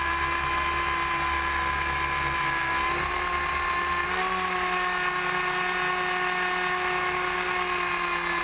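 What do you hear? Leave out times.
Align T-Rex 700 RC helicopter in 3D flight, heard from a camera mounted on its frame: a loud, steady high whine from the drivetrain over a low rushing of rotor air.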